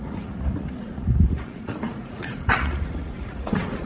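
Irregular footsteps and scuffs on a dusty, debris-strewn floor, with a dull thump a little over a second in and a brief higher sound near the middle.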